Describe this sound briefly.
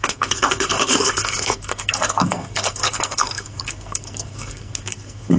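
Fingers tapping, squeezing and scratching small white plastic portion cups, a string of irregular light clicks and crackles.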